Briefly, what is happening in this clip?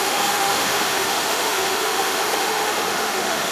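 Kubota ARN460 combine harvester running steadily as it cuts rice.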